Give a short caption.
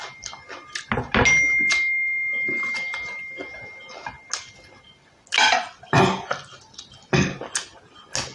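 Knife and fork clinking and scraping on ceramic plates during a meal, with many short clicks and clinks.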